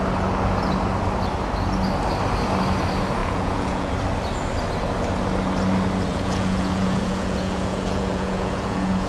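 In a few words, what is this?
traffic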